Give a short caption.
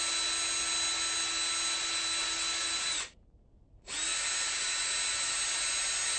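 Cordless drill spinning a wire brush to clean crud off ATV battery terminals, running at a steady speed with a constant whine.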